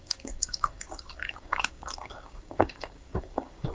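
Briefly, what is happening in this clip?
Chewing of chewy cream-filled rice cake (cream tteok): an irregular, dense run of mouth clicks and smacks.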